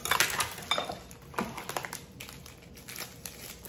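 Butterfinger candy-bar wrapper crinkling as it is opened, among light clinks of a metal kitchen utensil, with one sharper clack about three and a half seconds in.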